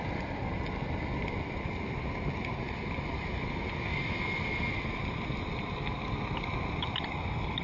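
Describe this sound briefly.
Underwater ambience picked up by a hand-held camera near a coral reef.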